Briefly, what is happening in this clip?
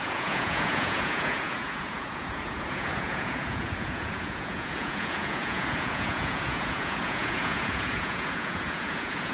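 Ocean surf breaking and washing in the shallows, a steady rush of water that swells and eases as each wave comes through.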